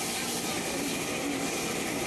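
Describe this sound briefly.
Steady hum of KRL electric commuter trains standing at the platform, with the low murmur of a crowd of passengers.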